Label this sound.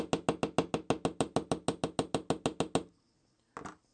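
hammer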